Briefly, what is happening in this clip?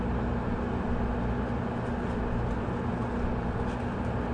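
A steady low machine hum.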